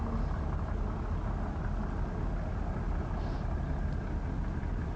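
Steady low outdoor rumble, even and unbroken, with no distinct events.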